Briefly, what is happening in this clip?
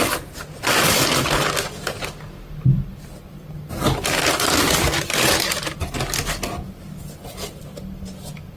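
Tissue paper inside a cardboard shoebox crinkling and rustling as it is folded back and a sneaker is lifted out, in two long spells.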